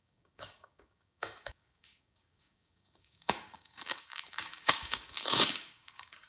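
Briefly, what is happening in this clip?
Soft modelling clay squeezed, pulled apart and pressed by hand into slime, making irregular crackles and sticky clicks.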